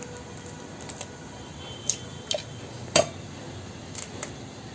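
An egg tapped against the steel jar of a mixer-grinder to crack its shell: a few short sharp taps, the loudest about three seconds in.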